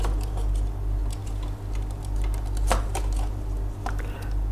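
Small plastic clicks and rubbing as fingers handle and move the head parts of a Figure-rise Standard Amplified Omegamon X-Antibody plastic model kit, with one sharper click about three seconds in, over a steady low hum.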